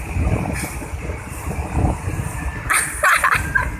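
Wind noise on the microphone over surf washing onto the beach, with a few sharp, loud bursts about three seconds in.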